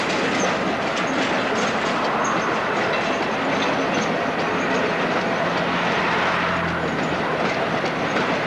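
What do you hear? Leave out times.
British Rail Class 56 diesel locomotive passing close below with a coal train.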